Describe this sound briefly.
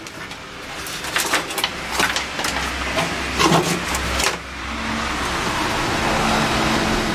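Handling noise of a cable being worked through a hole in a VW Beetle's sheet-metal body.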